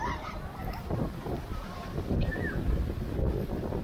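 Gusty wind rumbling on the microphone, with stronger gusts about two and three seconds in.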